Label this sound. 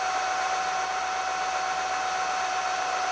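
electric motor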